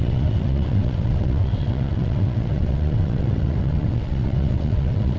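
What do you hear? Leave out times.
Steady low rumble of a Taiwan High Speed Rail 700T train running, heard from inside the passenger cabin.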